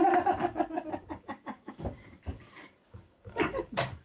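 A person laughing: a quick run of pulsed "ha" sounds that fades out over about two seconds, then a short, louder burst near the end.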